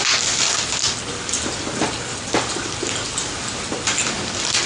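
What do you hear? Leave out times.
Crackling fireplace: soft, irregular pops and crackles.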